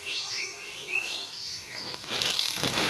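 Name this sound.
buzz, birds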